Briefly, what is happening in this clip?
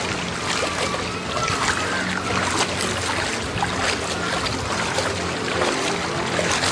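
Wading through deep floodwater on foot: continuous sloshing and splashing as the legs push through the water.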